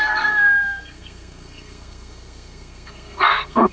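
A rooster crowing: one long call on a steady note that stops about a second in. Near the end, two short breathy snorts from a horse.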